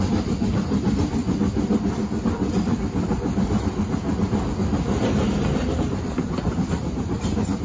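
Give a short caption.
Heritage railway coach running along the line, heard at an open carriage window: a steady, loud rumble of wheels on the rails.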